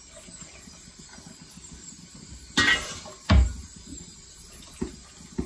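Metal ladle knocking against a steel pot while boiling water is ladled out: two sharp clinks a little under a second apart about halfway through, then two fainter knocks near the end.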